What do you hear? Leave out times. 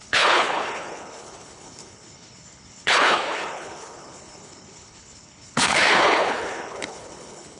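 A Webley Mk VI revolver, its cylinder shaved for .45 Auto Rim, firing a string of single shots of lead semi-wadcutter handloads.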